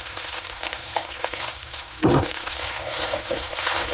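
Tomato rice sizzling in a hot wok while it is stirred and tossed with two wooden spatulas, with many small clicks and scrapes of wood on the pan. It gets louder near the end.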